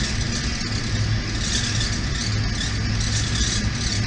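Materials testing machine running with a steady low hum while it holds a 3D-printed bar under about 200 lb in a three-point bend fixture.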